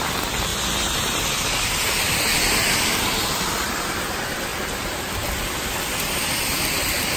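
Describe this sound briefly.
Heavy rain pouring onto a street and wet pavement.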